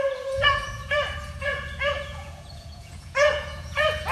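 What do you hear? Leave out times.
Rabbit-hunting beagles baying, a rapid string of short, repeated high yelps as the hounds run a rabbit's trail. The calls come in bouts with brief pauses.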